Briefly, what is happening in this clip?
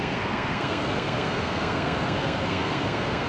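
Steady rushing of the water of Niagara's Horseshoe Falls, a dense unbroken noise with no single events.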